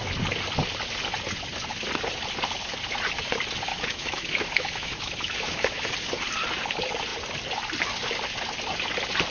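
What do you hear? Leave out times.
Water pouring and trickling into a plastic cat litter tray being washed, with splashing as a sponge scrubs it in soapy water.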